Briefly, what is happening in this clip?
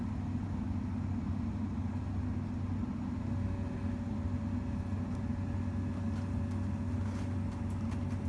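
Komatsu PC200 LC excavator's diesel engine running steadily under load.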